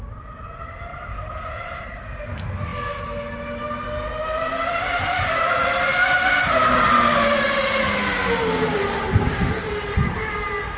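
Two-seater Minardi Formula 1 car's V10 engine at full cry on the track, its pitch rising and dropping repeatedly as it goes through the revs. It grows louder to a peak about seven seconds in as the car comes past, then fades as it moves away.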